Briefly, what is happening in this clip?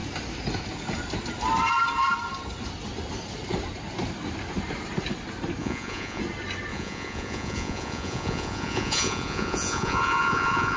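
New York City subway trains rolling past.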